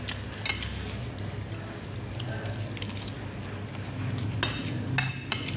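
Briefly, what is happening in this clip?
Cutlery and dishes clinking now and then during a meal.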